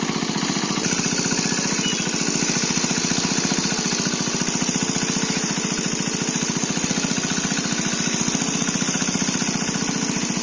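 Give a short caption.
An engine running steadily at an even speed, with no change in pitch or loudness.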